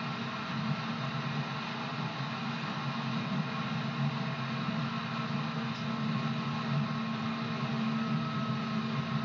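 JR 211 series electric train running at a steady speed, the drone of the ride mixed with the hum of its outer-fan traction motors, holding several steady tones without rising or falling.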